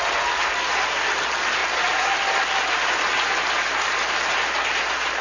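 Audience applauding steadily, with a few faint voices mixed in.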